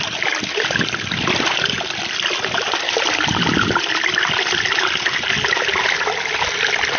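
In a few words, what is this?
water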